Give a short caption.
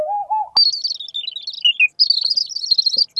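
A small white ceramic ocarina being blown.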